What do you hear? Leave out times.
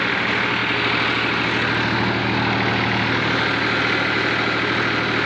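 Massey Ferguson 245 DI tractor's three-cylinder diesel engine running steadily under load while pulling a rotavator, heard from the driver's seat.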